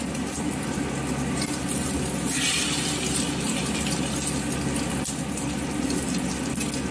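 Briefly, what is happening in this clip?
Egg-soaked bread slices frying in hot oil in a pan: a steady sizzle with scattered sharp clicks of a utensil against the pan. It breaks off briefly a few times.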